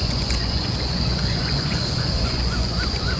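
Steady high-pitched insect drone, with a bird calling a quick run of short up-and-down notes, about two a second, in the second half.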